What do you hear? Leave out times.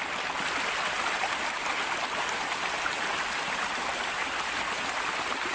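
Shallow rocky stream rushing and babbling over stones, a steady wash of water.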